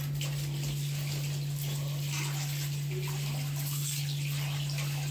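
A steady low hum throughout, with faint scrapes and crackles of small knives cutting and peeling onion skins.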